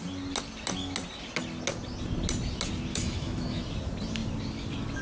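Sharp metallic knocks, about three a second, stopping about three seconds in: steel tent stakes being struck to loosen them while a canvas tent is taken down.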